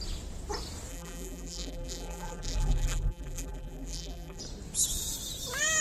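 A cat meows once, a drawn-out call near the end. Just before it comes a short hissy scuff.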